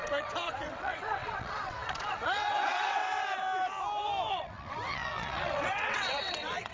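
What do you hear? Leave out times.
Football crowd and sideline voices, many people shouting and talking over one another at once.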